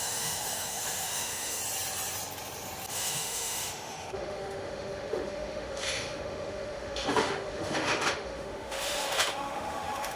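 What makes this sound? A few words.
arc welding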